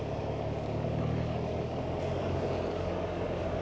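BMW R1300GS boxer-twin engine running steadily at low road speed, heard faintly as a low, even hum.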